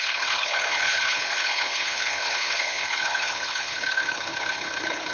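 Cordless reciprocating saw running steadily as it cuts through a rusty steel exhaust pipe, a continuous motor whine mixed with the blade grinding on the metal.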